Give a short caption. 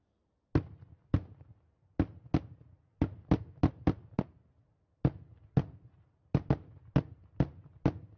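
Daytime fireworks.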